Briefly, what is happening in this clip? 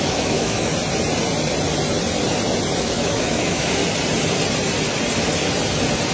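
Sago pearl processing machinery running with a steady, loud mechanical din and a faint hum.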